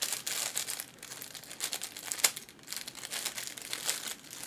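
Plastic popsicle wrapper crinkling and rustling as it is pulled open, with one sharper crackle about halfway through.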